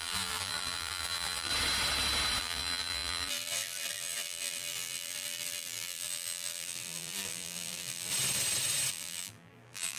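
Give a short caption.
Cordless drill driving a spade bit through PVC pipe: the motor runs steadily while the bit cuts and rubs in the plastic.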